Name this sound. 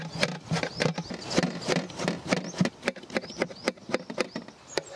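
knife chopping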